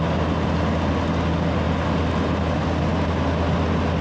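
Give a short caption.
A 120-ton Grove mobile crane's diesel engine runs steadily while it holds a steel roof section.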